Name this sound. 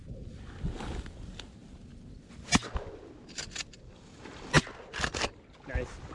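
shotgun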